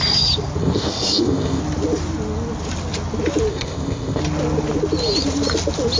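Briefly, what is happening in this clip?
Domestic pigeons cooing again and again, with short high-pitched chirps from other birds mixed in and a steady low hum underneath.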